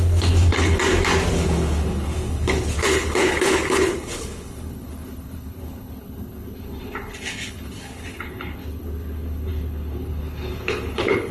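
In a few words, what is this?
blender cup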